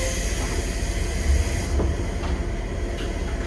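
Pneumatic doors of a JNR 103 series electric train closing: a sudden hiss of compressed air, strongest for about two seconds and then fading, with a low thump about one and a half seconds in and another near the end.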